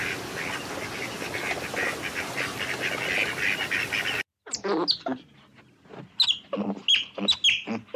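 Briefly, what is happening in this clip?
A run of different animal calls cut one after another.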